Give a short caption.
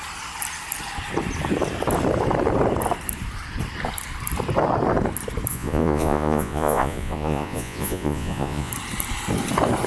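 Road traffic passing by.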